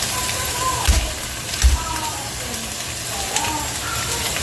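Diced potatoes frying in a pot over a gas burner: a steady sizzle with fine crackling. Two sharp knocks come about a second in and just under two seconds in.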